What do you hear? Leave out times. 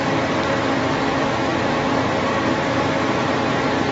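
Steady background hiss with a faint, even hum underneath, unchanging throughout.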